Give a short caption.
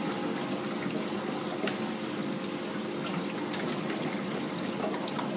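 Reef aquarium water running and trickling steadily, with a low steady hum underneath.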